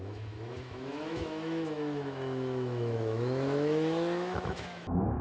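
Spoon-tuned Honda S660's turbocharged three-cylinder engine running as the car drives, its pitch sinking and then climbing again partway through. It cuts off sharply about five seconds in.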